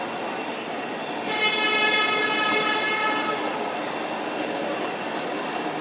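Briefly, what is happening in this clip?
Motor traffic passing by.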